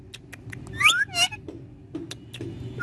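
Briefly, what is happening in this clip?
Male Indian ringneck parakeet whistling: four quick rising whistles.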